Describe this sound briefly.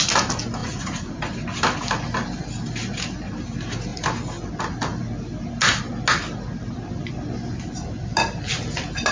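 Silicone pastry brush working oil over baking paper in a metal cake tin, with a scattering of short taps and clinks against the tin.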